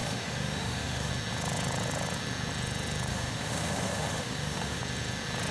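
Ragdoll cat purring softly and steadily, the purr swelling and easing in a slow rhythm.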